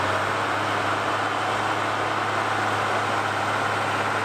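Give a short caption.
Ford 9700 tractor's 135 hp six-cylinder turbo diesel running steadily under load while pulling a five-bottom moldboard plow.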